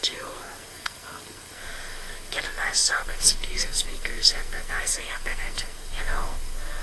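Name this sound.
whisper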